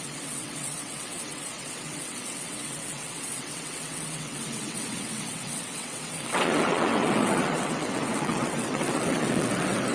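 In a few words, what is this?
thunderstorm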